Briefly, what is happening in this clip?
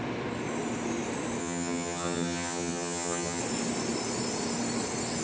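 N700A Shinkansen train moving slowly along the platform as it pulls out: a steady hum and rolling noise with a faint squeal from the wheels.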